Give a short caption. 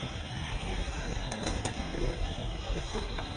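WPL C24 Toyota Hilux RC crawler driving over dirt and rocks, its tyres and drivetrain grinding and scraping on the ground.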